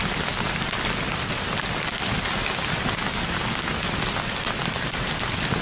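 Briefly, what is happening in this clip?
Steady rain ambience layered with a fireplace, an even hiss broken by many scattered sharp pops and crackles.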